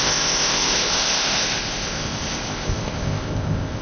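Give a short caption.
Car driven along a flooded, potholed dirt road, heard from inside the cabin: steady engine and tyre rumble with rattling over the bumps.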